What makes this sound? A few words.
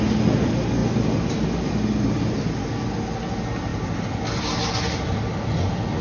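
car engine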